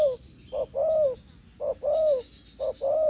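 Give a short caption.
Spotted doves cooing.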